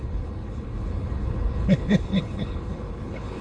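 Steady low rumble of a car idling with its air conditioning running, heard from inside the cabin. About one and a half seconds in, a few short voice sounds in quick succession, like a brief chuckle.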